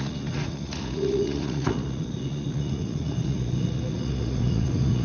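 Wooden slabs being handled and shifted, with a sharp knock about one and a half seconds in. Behind it runs a steady chorus of insects chirping and a low hum.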